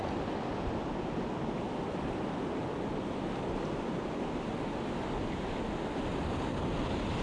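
Sea surf washing steadily against the shore, with wind buffeting the microphone.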